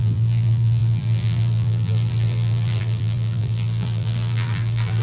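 Opel Frontera 4x4's engine running steadily, a low even hum.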